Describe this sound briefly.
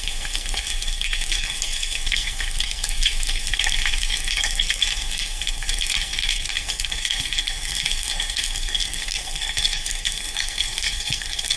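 Underwater ambience: a steady, dense crackle of tiny clicks over a low rumble.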